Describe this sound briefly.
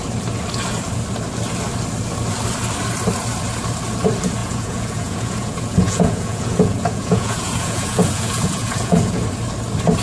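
A spatula stirring a thick tomato and pepper stew of cow skin in a frying pan, with irregular knocks and scrapes against the pan over a steady sizzle from the cooking sauce.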